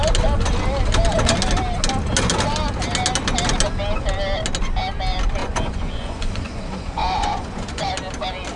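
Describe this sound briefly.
Ford pickup truck driving slowly over a rough dirt track: a steady low engine and tyre rumble with rattles and knocks as it rides the bumps.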